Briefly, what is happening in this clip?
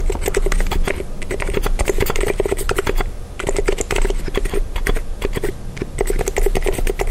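Continuous fast typing on a YMDK YMD75v3 mechanical keyboard fitted with lubed Durock Dolphin silent linear switches and DSA dye-sub keycaps. It makes a dense, steady stream of keystrokes with only a few very brief pauses.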